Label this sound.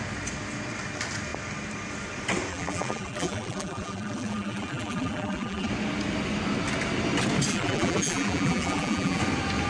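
electric train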